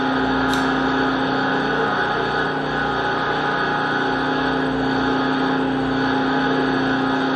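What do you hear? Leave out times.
Steady electrical hum with a low tone and a steady background hiss.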